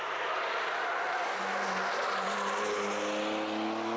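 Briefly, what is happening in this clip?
High-performance test cars driven hard on a racetrack, passing one after another: engine notes climbing and dropping through gear changes over a steady spread of engine and tyre noise.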